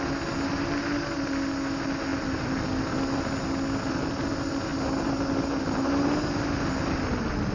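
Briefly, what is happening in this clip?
ZMR-250 FPV quadcopter's brushless motors and propellers whining, heard up close through its onboard camera. The pitch wavers up and down constantly with throttle changes.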